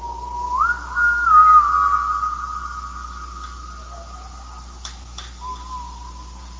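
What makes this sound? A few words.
whistle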